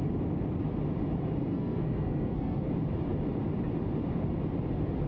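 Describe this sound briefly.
Airliner cabin noise in flight: a steady, even rush of engine and airflow noise heard from inside the cabin, deepest in the low range.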